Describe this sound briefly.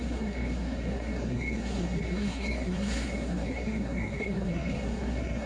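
Steady low drone of a running construction-machine engine, with a few short scrapes of steel shovels working wet concrete.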